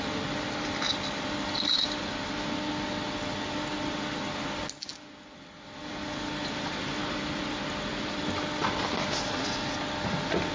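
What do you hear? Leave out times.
Scattered light metallic clinks of loose metal chips being moved on the cut plate, over the steady hum of the drill press motor.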